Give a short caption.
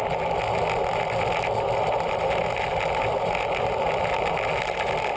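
Steady rushing wind noise on a bike-mounted camera's microphone, with road and tyre rumble underneath, from a road bicycle ridden at speed.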